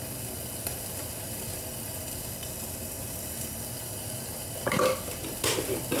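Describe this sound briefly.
Short clicks and clatters in a few brief clusters as ground spices are added to a plastic bowl.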